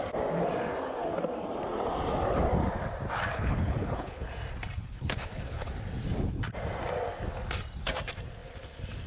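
Skateboard wheels rolling and carving on a concrete bowl: a steady rolling rumble of the wheels on concrete, with several sharp clacks through the middle and later part.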